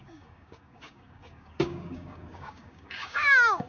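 A sharp knock about two seconds in, then a loud, high-pitched cry that falls in pitch over under a second near the end.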